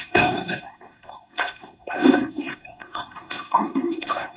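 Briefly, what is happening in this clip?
Metal spoon and fork clinking and scraping against a plate while eating, in irregular sharp clinks.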